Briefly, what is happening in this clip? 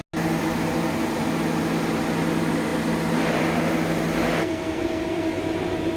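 Steady machine hum with several held tones from a powered-up Johnford TC-35 CNC lathe.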